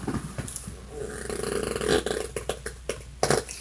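Beanbag chair squeaking and rustling as a person sinks down into it, with a faint, drawn-out fart-like rasp about one to three seconds in and a few small clicks near the end.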